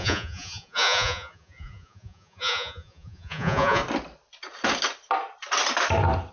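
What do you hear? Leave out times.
A string of separate knocks and thuds, about a dozen short ones at irregular intervals.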